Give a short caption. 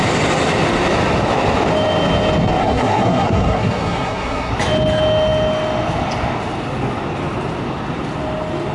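Kintetsu 9820 series electric train pulling out of the station.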